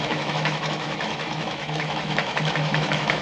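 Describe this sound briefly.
Singer 319K zigzag sewing machine running steadily while stitching a built-in decorative zigzag pattern: a constant motor hum with a fast, even ticking of the needle and feed.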